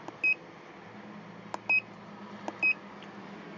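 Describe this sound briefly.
Key-press beeps from a MaxiDiag Elite handheld scan tool as its menu buttons are pressed.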